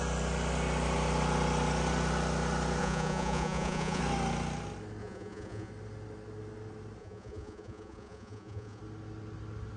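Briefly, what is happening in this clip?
Commercial mower engines running.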